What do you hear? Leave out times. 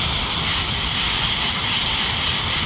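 McCulloch handheld steamer jetting a steady hiss of steam from its nozzle, held against vinyl lettering to soften the adhesive.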